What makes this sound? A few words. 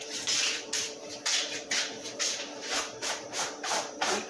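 wooden spoon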